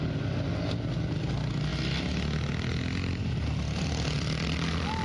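Pit bike engines running during a race, a loud steady drone of small single-cylinder motorcycles at speed.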